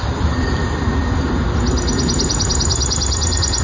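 Outdoor ambience: a low rumble, joined about two seconds in by a very high, rapid trill pulsing about a dozen times a second.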